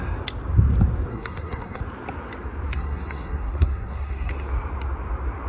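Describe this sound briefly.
Metal spoon stirring halo-halo in a glass mug: scattered light clinks and scrapes of spoon against glass, over a steady low rumble.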